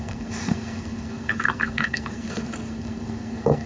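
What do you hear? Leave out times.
Watercolour brush being swished and rinsed in a water cup: faint, light watery sloshing and dripping.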